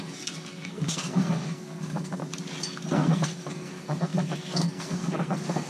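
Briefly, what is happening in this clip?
Boat engine running steadily at idle, with scattered clicks and knocks from the tackle and the deck as a fish is played on rod and reel.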